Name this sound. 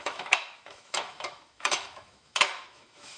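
compressed air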